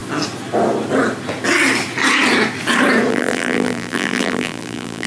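Maltese puppies growling as they play-fight, in a string of short, uneven bursts that start about a second in and die away near the end.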